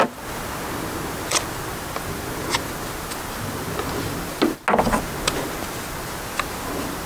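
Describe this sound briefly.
A knife shaving bark off a long wooden stick.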